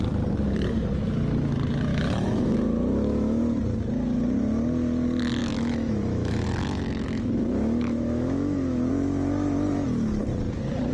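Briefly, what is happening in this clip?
Kawasaki KFX 700 V-Force quad's V-twin engine running under throttle, heard from the rider's seat.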